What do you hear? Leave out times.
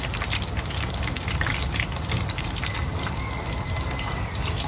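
Onion slices frying in hot oil in a wok: a steady sizzle dense with small crackles and pops, over a steady low rumble. Meanwhile the fried slices are scooped out of the oil with a slotted spoon.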